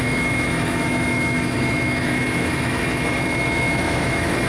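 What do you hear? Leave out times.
Mi-8 helicopter's twin turboshaft engines and transmission running steadily, heard inside the cockpit: a dense, even rumble with a steady high whine over it.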